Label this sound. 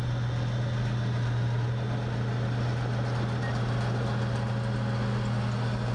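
bulldozer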